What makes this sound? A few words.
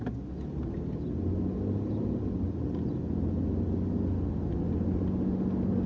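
car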